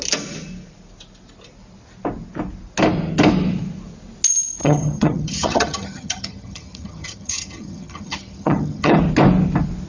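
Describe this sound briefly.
Hand tools clinking and knocking on the metal of a VW Golf Mk1's front brake hub and caliper carrier, in irregular clusters of clicks and knocks.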